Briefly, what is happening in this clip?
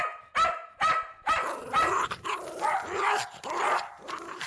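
Dogs barking loudly and repeatedly, in several recordings cut one after another.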